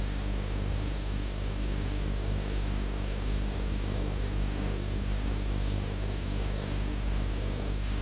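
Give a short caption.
Steady electrical hum and hiss with no other sound in it: the camcorder's audio track recorded with its microphone unplugged.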